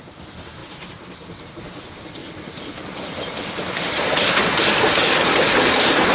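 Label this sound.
steam train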